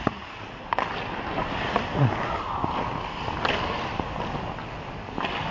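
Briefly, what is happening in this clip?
Ice skate blades gliding and scraping on the rink, with scattered sharp clicks of a hockey stick hitting the puck and the ice.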